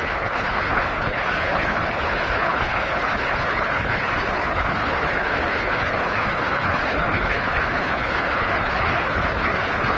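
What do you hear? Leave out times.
Steady clatter of belt-driven factory machinery running: a dense mechanical rattle at an even level throughout.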